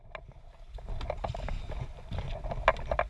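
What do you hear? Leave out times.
Kayak on a moving river: paddle strokes and water splashing against the boat.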